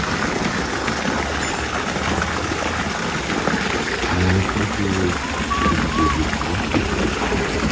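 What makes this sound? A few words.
water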